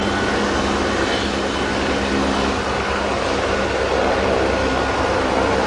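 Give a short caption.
Aérospatiale AS350B Écureuil helicopter's turboshaft engine and main rotor running steadily, a constant turbine whine and rotor noise, as it hovers low and settles onto its landing spot.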